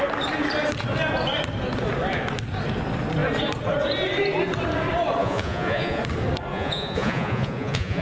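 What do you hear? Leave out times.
A basketball bouncing on a hardwood gym floor during play, among indistinct voices echoing in a large gym.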